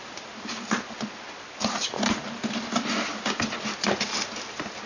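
Hands pressing and fitting a soft foam reinforcing strip onto the edge of a soft foam mask: irregular small clicks and rubbing of foam against foam.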